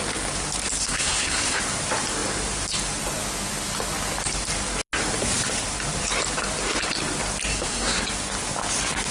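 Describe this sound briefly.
Close-miked biting and chewing of frozen cherries: scattered short, crisp crunches and clicks at an irregular pace, over a steady low hum.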